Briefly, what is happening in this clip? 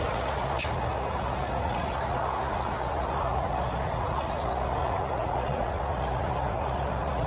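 Wind buffeting the microphone, with dry reeds and grass rustling and crackling close by in scattered clicks.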